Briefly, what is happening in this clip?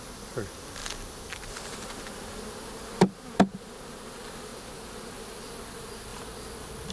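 Honeybees buzzing steadily around an open hive, with a handful of sharp wooden knocks and clicks as frames and a metal hive tool bump against the wooden hive boxes.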